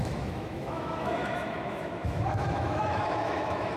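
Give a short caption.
Futsal ball being kicked and passed on an indoor court: several irregular brief thuds.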